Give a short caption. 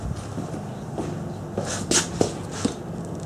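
Cats moving about on a blanket and rugs: scattered soft taps and rustles over a low steady hum.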